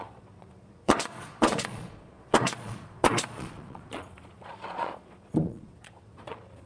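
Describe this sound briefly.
Pneumatic coil nailer firing nails into rough sawn wooden siding boards.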